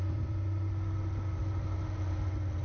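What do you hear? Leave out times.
A motor vehicle's engine running while under way, its note slowly rising and falling, with a heavy steady low rumble beneath.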